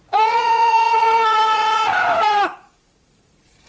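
A tenor's voice holding one long, loud, high sung note for about two and a half seconds, its pitch sagging as it cuts off.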